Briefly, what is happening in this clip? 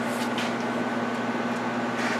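Steady room background hum with a few fixed tones, like a fan or air-conditioning running.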